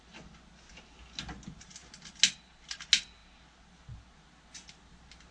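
Scattered light clicks and taps, the two sharpest about two and three seconds in.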